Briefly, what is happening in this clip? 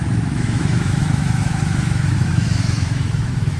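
Motorbikes and scooters running past on a road.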